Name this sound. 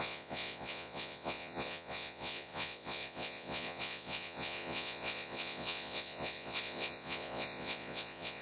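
ankle bells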